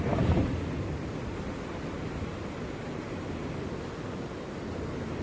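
Floodwater of the Godavari rushing through and over a river barrage: a steady, even rush of turbulent water.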